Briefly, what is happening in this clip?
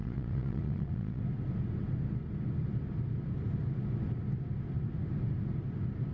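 Steady low roar of a Boeing 787-8 heard from inside the passenger cabin, its Rolls-Royce Trent 1000 engines and the airflow running evenly as the airliner climbs out after takeoff.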